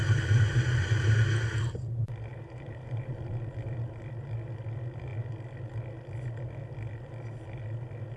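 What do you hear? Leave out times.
A steady low drone with road and wind rush from a moving vehicle, heard from the ride camera.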